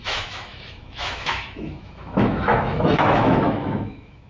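Heavy steel hydraulic forklift cylinder being lifted and shoved onto a steel-topped workbench: a series of metal knocks and scrapes, the longest and loudest about two to three and a half seconds in.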